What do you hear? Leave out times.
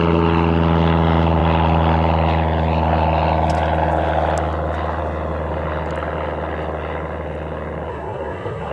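Aircraft engine drone.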